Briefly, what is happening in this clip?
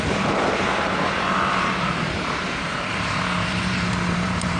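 Motorcycles and other road traffic passing along a road, engines running at a steady cruising hum.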